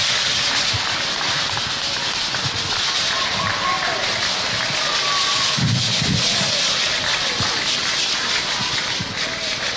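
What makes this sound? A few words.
applause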